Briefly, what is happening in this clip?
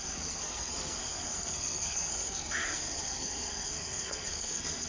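Insects chirping in a steady, rapid high-pitched pulsing trill over a low, steady rumble of outdoor background noise.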